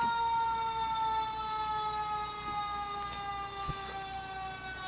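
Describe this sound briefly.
Fire engine's mechanical siren winding down after being sounded. One long, slowly falling wail, with its pitch and loudness sinking steadily as the rotor coasts to a stop.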